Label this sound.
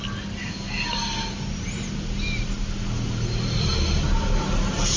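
sewing machine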